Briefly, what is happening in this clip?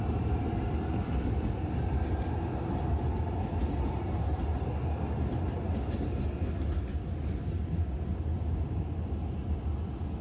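Calgary CTrain light rail train (Siemens S200 cars) passing at street level.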